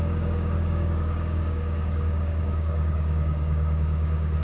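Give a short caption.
2017 Shelby GT350R's 5.2-litre flat-plane-crank V8 idling steadily, heard from inside the cabin as a deep, even hum. The engine is still cold, just after start-up, with oil at about 66 °F.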